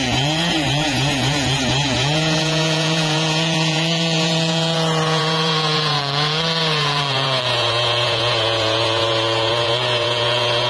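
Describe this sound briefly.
Large Stihl two-stroke chainsaw cutting through a felled trembesi trunk.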